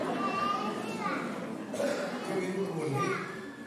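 A man speaking into a microphone in a large hall, with children's voices in the background.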